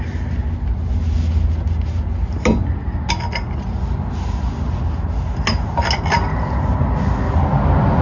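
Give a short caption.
Metal clinks and clanks of a 22 mm socket and breaker bar with a pipe cheater bar being fitted and worked on the strut's lower mounting bolt.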